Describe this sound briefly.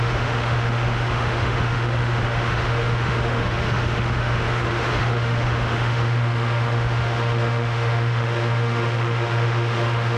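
Drone propellers spinning steadily: a constant low hum with fainter higher tones above it, over a rushing wind noise with a flickering low rumble.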